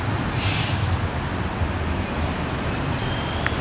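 Steady low outdoor rumble under a faint hiss, with a faint, short high tone near the end. The sound cuts out abruptly just before the end.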